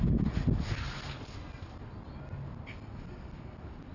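A few low thumps and a short rustle in the first second or so, as a handheld camera knocks and brushes against a canvas boat cover, then only faint low background noise.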